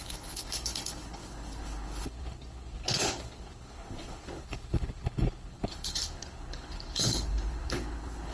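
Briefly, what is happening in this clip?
Small bar clamps being tightened onto a plastic table saw fence extension.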